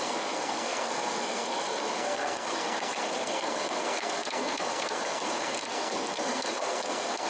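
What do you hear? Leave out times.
Light metallic clicks and taps from parts of a locomotive's automatic brake valve being handled and fitted back together by hand.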